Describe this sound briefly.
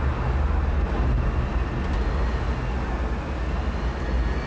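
Strong wind rumbling on the microphone over a steady wash of city road traffic, with faint high tones that drift slowly up and down.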